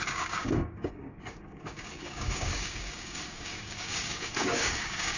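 Aluminium foil crinkling as it is pressed and tucked over a baking pan, with a louder sharp crackle near the end.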